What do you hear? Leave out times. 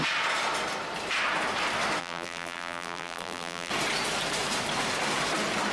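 Steady, dense crackling and clattering of concrete silo demolition, with broken concrete and rubble breaking and falling.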